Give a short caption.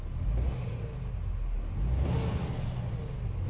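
MAN TGX 18.580's 12.4-litre straight-six diesel idling with a steady low rumble, heard from inside the cab.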